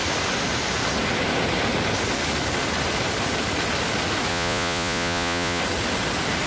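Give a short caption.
Motorized corn sheller running steadily while shelling corn, a loud, even machine noise with shelled kernels spraying out of its chute.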